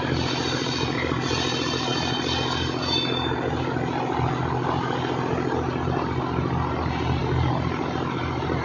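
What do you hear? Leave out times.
Diesel engine of a track-maintenance train running steadily as the train shunts slowly past, a low pulsing drone.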